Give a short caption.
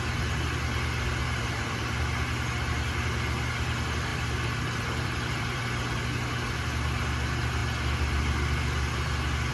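Steady low hum of an aquarium pump, with a fainter even hiss over it.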